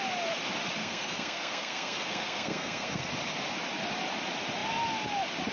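Small sea waves washing steadily over a shallow sandy beach, with a child splashing in the water and a few short splashes near the middle.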